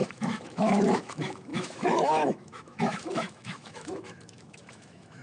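Chesapeake Bay Retriever giving a run of short, pitched calls, each rising and falling in pitch, about four in all, dying away a little past the middle.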